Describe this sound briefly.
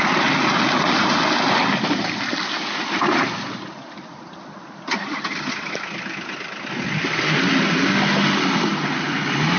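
Nissan Patrol's 2.8-litre six-cylinder diesel engine working under load off-road, its pitch rising and falling again and again as it is revved.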